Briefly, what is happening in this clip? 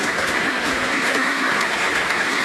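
O-gauge model trains running on a layout: a steady whir of motors and wheels rolling on the track.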